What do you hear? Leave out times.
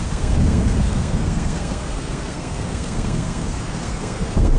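Heavy, steady rain pouring down, with rolls of thunder rumbling several times.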